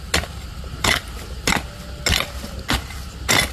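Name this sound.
striking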